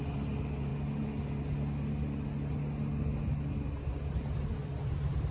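Evinrude outboard motor running steadily with the boat under way, over a steady rush of wind and water.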